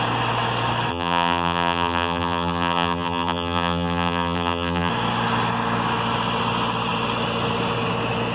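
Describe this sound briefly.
Tractor engine running steadily under load while pulling an Oliver pull-type corn picker through standing corn, the picker's gathering and husking mechanism adding a dense mechanical clatter and rush.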